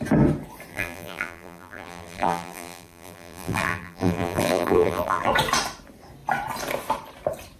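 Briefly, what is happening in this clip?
Thick UHT cream pouring from a torn-open carton into a glass bowl, with the carton crinkling in the hands.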